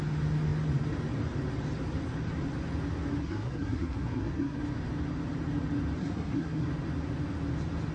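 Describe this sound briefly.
Boeing 787-9's GEnx-1B turbofan engines heard from inside the cabin, a loud steady drone.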